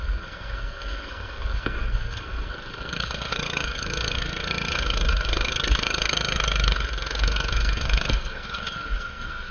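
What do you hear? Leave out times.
Yerf-Dog two-seat go-kart's small engine running as the kart drives over dirt, its sound rising and falling with the throttle.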